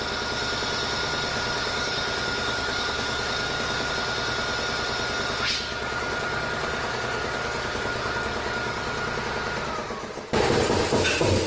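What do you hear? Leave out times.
Electric piston air compressor on a vertical tank running steadily while it builds pressure.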